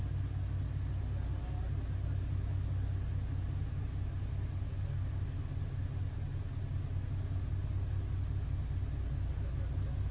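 Boat's engine idling with a steady low hum, heard from the helm inside the cabin.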